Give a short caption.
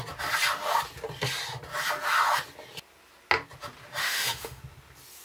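Hand plane shaving a walnut table leg to a taper.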